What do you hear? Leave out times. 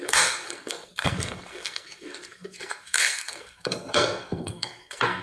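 Close-up crunching and chewing of crisp, plain crackers (kerupuk).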